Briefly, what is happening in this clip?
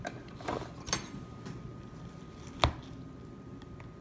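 Knife clinking and scraping against a plate while cutting soft waffle with cream: a handful of sharp clicks.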